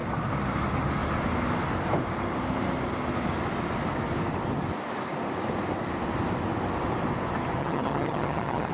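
Heavy diesel engines of a crawler bulldozer pushing dirt and a dump truck tipping its load, running steadily under load with a faint clank of metal.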